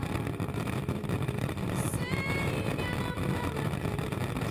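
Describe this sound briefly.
Fireworks finale barrage: shells bursting in such quick succession that the booms merge into one loud, steady rumble, with sharper reports standing out now and then.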